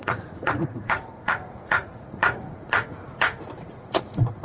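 A large blade chopping into wood: about nine sharp, evenly spaced chops, roughly two a second, slowing and getting fainter near the end.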